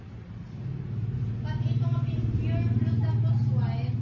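A motor engine running with a steady low rumble that grows louder about a second in, with people talking over it.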